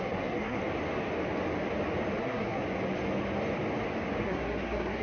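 Steady, loud rushing noise like a machine running. A brief crackle sounds near the end.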